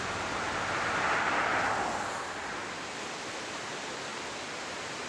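Steady rushing of a fast mountain creek's rapids, with a louder whoosh that fades away about two seconds in.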